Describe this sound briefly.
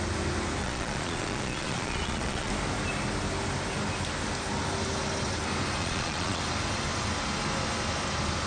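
Steady outdoor background noise with a low rumble of distant road traffic that swells and fades a few times.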